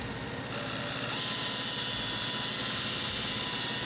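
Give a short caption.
Cordless adhesive gun whining steadily as its motor drives the plunger, pushing a bead of urethane onto the edge of the windshield glass.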